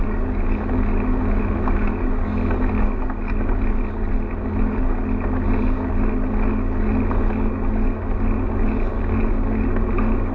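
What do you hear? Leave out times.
Steady, loud wind rumble on a handlebar-mounted camera's microphone, mixed with the rolling noise of a mountain bike moving over hard-packed beach sand, with a constant low hum underneath.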